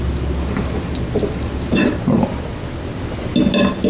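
A fork clicking and scraping faintly on a plate while cutting a piece of fish, with a few louder clinks near the end.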